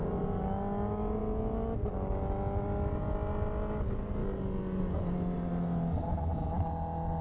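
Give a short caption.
Honda CBR1000RR-R Fireblade SP inline-four engine under way through an SC Project exhaust with the catalytic converter deleted. Its pitch rises and falls with the throttle and breaks off briefly a few times as gears are changed.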